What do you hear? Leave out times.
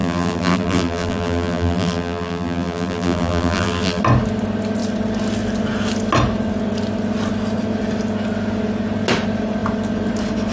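Kitchen knife working through a sea bass fillet on a plastic cutting board: soft wet slicing and scraping, with a few sharp knocks of the blade on the board, over a steady low hum.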